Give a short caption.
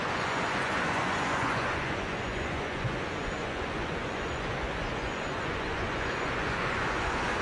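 Steady rushing of the Nagara River's flowing water, swelling a little now and then.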